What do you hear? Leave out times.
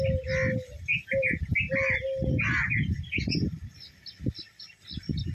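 Birds calling in farmland: a quick series of short chirps.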